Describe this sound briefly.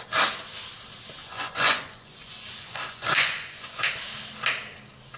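Small kitchen knife slicing a red onion into strips on a wooden chopping board: about ten crisp, irregular cuts and taps.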